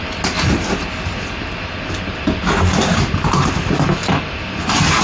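A knife slicing through the packing tape on a cardboard box, then the cardboard flaps pulled open: scattered sharp clicks and knocks, with a stretch of cardboard rustling near the end.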